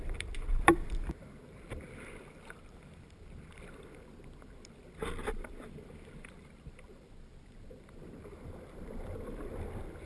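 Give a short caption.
Rough-sea turbulence heard underwater.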